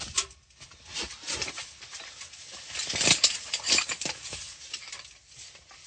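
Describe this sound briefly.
Camp gear being handled and set up.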